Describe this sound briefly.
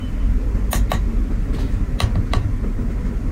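An auto clicker's vertical plunger rod pressing a computer keyboard key, giving faint key clicks at irregular intervals, some single and some in quick pairs.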